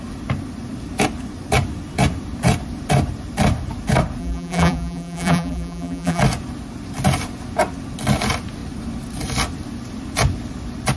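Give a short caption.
Chef's knife chopping an onion on a plastic cutting board.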